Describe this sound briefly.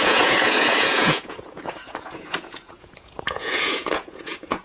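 Close-miked eating: a man chewing and crunching mouthfuls of raw-kohlrabi bibimbap, with many small wet clicks and crackles.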